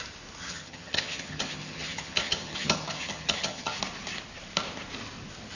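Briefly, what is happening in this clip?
Light, irregular metallic clicks and scrapes of a screwdriver working a hose clamp on a rubber fuel line at a motorcycle carburetor, as the clamp is tightened.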